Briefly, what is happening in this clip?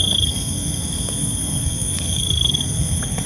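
Insect chorus: a steady high-pitched buzz of insects.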